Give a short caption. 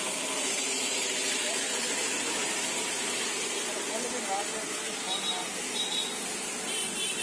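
Malpua deep-frying in a large wok of hot oil, a steady sizzle, against busy street background of voices, vehicle engines and an occasional honking horn.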